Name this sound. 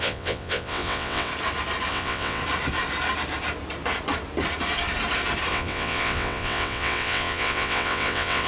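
scraping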